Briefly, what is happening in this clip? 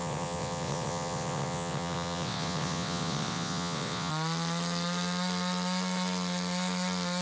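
Chainsaw running steadily.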